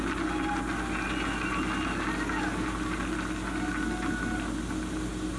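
Old cassette recording playing through a portable boombox's speakers at a lull between pieces. Steady tape hiss and mains hum carry faint, indistinct distant voices.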